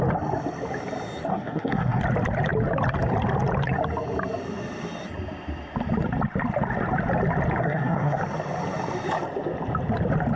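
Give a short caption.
Scuba diver breathing through a regulator underwater.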